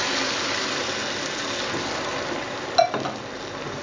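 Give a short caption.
Hot water poured onto basmati rice fried in ghee in a hot pot, sizzling and slowly dying down as the pan cools.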